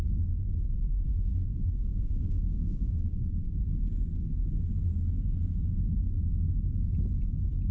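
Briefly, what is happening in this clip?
Steady low rumble inside the cab of a moving van: engine and road noise heard while driving.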